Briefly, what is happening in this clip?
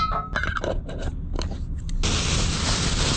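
A plastic bag crinkling and rustling in short bursts.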